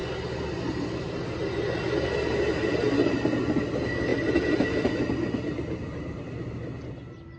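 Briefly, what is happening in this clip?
Metra commuter train passing through.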